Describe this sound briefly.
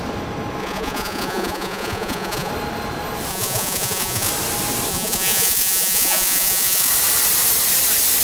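A crankshaft roll forging line running, with a steady machine hum and clatter throughout.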